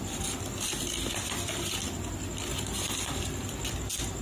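Scattered light clinks and taps of a steel spoon and steel kitchen bowls being handled, the loudest near the end.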